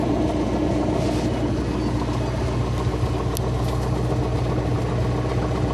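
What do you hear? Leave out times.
Light aircraft engine droning steadily, heard inside the cabin as the plane rolls along the runway.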